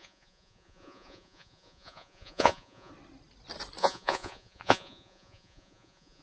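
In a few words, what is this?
wood chopping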